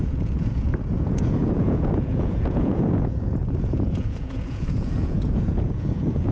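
Wind buffeting the microphone of a camera riding on a mountain bike going down a dirt trail, a heavy steady rush with many short knocks and rattles from the bike over the rough ground.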